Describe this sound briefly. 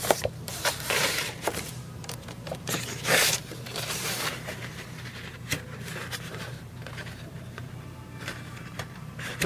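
Paper greeting cards being drawn out of a store card rack, opened and slid back in: card stock and envelopes scraping and rustling in short, scattered bursts. A steady low hum runs underneath.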